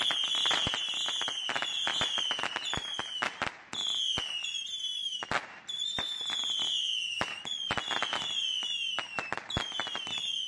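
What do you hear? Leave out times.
A 100-shot Saturn missile battery firing in rapid succession: a dense stream of whistling missiles, each whistle falling in pitch, mixed with constant sharp pops as they burst.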